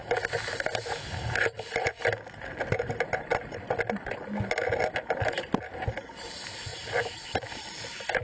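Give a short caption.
Underwater sound of a scuba dive.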